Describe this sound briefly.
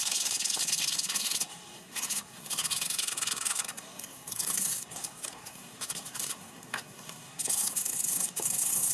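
Dampened leather edge being burnished with a wooden slicking stick: quick back-and-forth rubbing in bursts with short pauses between strokes, matting the edge fibres down to a slick, shiny finish.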